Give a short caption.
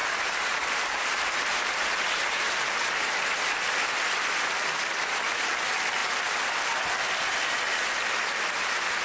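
Crowd applauding steadily.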